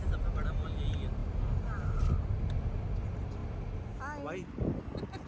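Car driving, a steady low rumble of engine and road noise heard from inside the cabin, which drops away about four seconds in. Brief voices sound over it, more clearly near the end.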